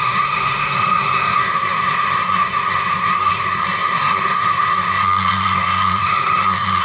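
DJI Phantom quadcopter's motors and propellers buzzing steadily in flight, picked up by a GoPro in a waterproof case mounted on the drone: an even hum with a strong mid-pitched tone over a low drone.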